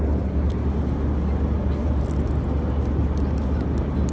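Airbus A321 cabin noise in flight: a steady low drone of engines and rushing air.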